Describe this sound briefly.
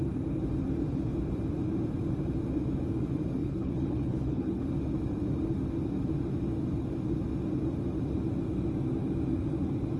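Steady in-cabin noise of a Boeing 737-700 on approach, heard from a seat over the wing: a low rumble of its CFM56-7B engines and airflow, with a faint steady high whine.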